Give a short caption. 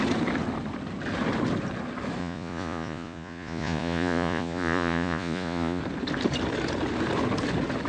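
Mountain bike rolling fast over a rocky, gravelly dirt singletrack: tyres crunching and wind rushing over the camera microphone.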